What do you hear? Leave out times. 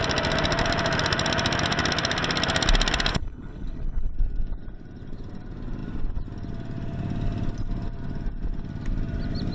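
Single-cylinder Kubota diesel engines of two-wheel walking tractors running under load as they haul loaded rice trailers through mud.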